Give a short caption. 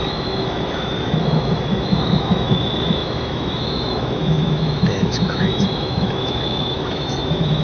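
Crickets or katydids chirping in a steady, evenly pulsing high trill over a loud, continuous low rumbling roar.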